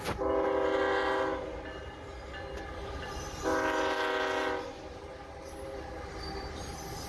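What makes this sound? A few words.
freight train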